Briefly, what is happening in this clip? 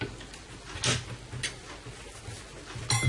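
Plastic snap clips of a Dell Latitude E7250 laptop's case popping loose as the case halves are pried apart with a plastic pry tool.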